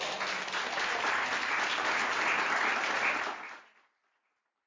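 Audience applauding steadily, then fading out about four seconds in.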